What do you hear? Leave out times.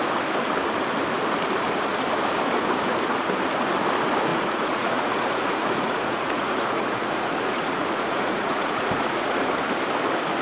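River whitewater rapids rushing steadily, a continuous churning of water.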